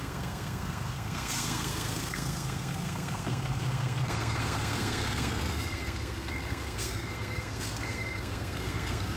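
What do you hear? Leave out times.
Diesel engines of a dump truck and bulldozer running and changing pace as they work soil.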